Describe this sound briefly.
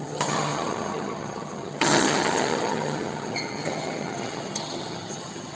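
Badminton rackets striking a shuttlecock.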